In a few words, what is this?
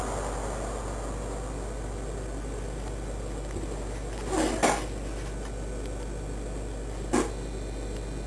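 electrical hum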